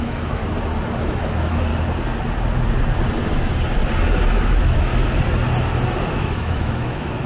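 City street traffic: a low engine rumble from passing vehicles over a steady wash of road noise, swelling to its loudest about three and a half to four and a half seconds in.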